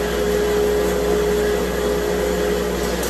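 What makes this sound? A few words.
shop machine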